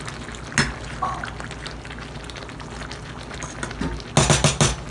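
A cube steak and broccoli stir fry simmering in gravy in a stainless pot, with a metal spoon clinking against the pot once about a second in and in a quick run of clinks near the end.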